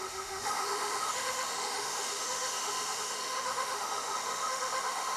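Electric stand mixer motor running steadily: a whine of several tones over a hiss, a little louder from just under a second in, as it mixes the wet ingredients for a yeast dough while flour is added.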